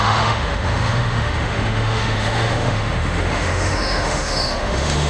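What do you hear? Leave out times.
Dakar rally trucks' diesel engines running under load as they drive past close by on a dirt course.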